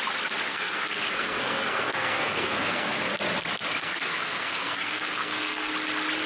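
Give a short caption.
Steady rush of a fast-flowing river.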